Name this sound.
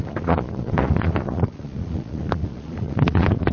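wind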